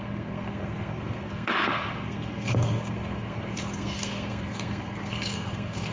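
Gloved hands rubbing oil and spices into a raw whole chicken in a stainless-steel bowl: soft wet squishes and smacks, with a brief rush of noise about one and a half seconds in and a sharp knock just under two and a half seconds in, over a steady low hum.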